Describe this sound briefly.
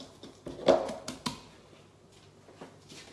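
A hand patting and rubbing oil over soft, wet naan dough in a mixing bowl.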